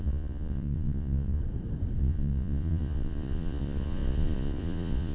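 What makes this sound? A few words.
wind noise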